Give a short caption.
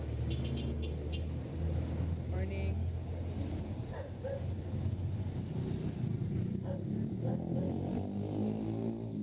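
Small motor vehicles passing slowly at close range.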